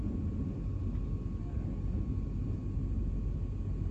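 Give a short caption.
Steady low rumble of a train heard from inside while riding.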